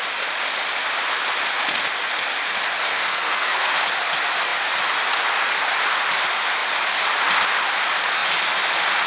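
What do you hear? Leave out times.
Steady hiss of a bicycle riding along a paved path, picked up by a camera mounted on the bike: tyre and wind noise, with a few short clicks and rattles from bumps.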